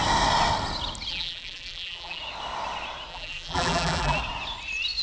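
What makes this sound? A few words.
breathing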